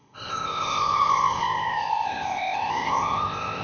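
Fire truck siren wailing, starting abruptly a moment in: its pitch falls slowly for about two and a half seconds, then climbs again.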